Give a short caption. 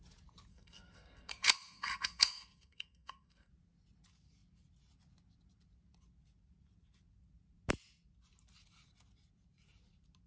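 Metal clicks and sliding scrapes of a Bersa Thunder .22 pistol being field-stripped by hand, the slide worked and taken off the frame. Handling noises come in short clusters.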